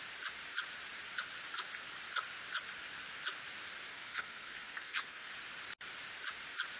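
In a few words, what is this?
bat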